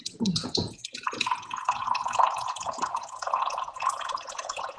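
Water running steadily into a container as someone fills it, starting about a second in after a few small handling sounds.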